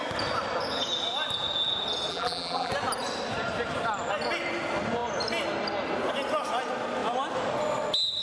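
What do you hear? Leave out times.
Basketball game on a hardwood court: the ball bouncing, short high-pitched sneaker squeaks, and players' and onlookers' voices, all echoing in a large gym hall.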